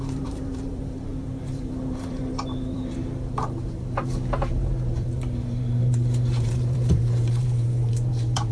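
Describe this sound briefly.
Small metallic clicks and taps of hand tools and parts being fitted on an engine's cylinder head, over a steady low hum.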